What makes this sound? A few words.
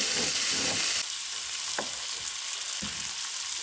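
frying bacon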